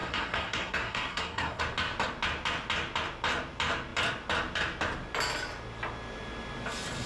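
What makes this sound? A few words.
wire brush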